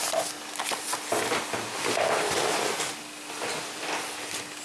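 Paper catalogue being handled: glossy pages turning with soft rustles and a few light knocks, over a faint steady hum.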